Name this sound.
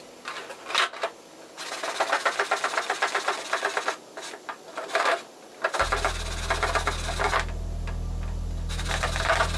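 clicking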